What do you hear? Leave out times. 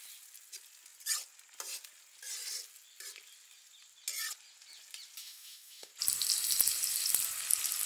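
Metal spatula stirring shallots, dried red chillies and curry leaves in hot oil in an iron kadai, a series of short scrapes.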